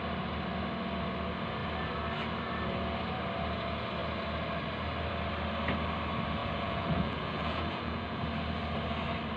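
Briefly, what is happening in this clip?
Hyundai wheeled excavator's diesel engine running steadily as the machine digs, with a few short knocks from the bucket working the soil.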